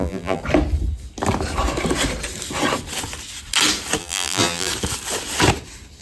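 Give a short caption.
Plastic packaging wrap crinkling and rustling as gloved hands unwrap small accessories, with a few sharp crackles. It comes in two spells of handling with a quieter pause between them.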